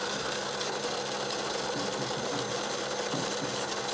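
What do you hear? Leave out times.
Small electric motor of an egg-spinning decorating device whirring steadily as it turns an egg.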